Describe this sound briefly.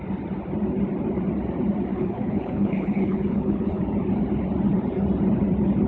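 Jet airliner engines heard from inside the cabin, spooling up to takeoff thrust.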